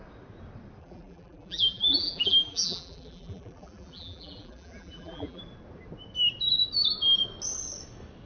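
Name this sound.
bird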